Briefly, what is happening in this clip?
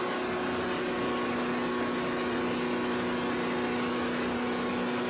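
Diesel radial aircraft engine running hard with its propeller turning: a loud, steady drone with several held tones.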